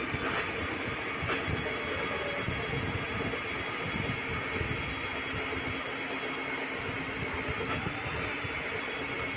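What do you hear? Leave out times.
Electric diamond core drill on a stand, boring an AC pipe hole through a building's outer wall.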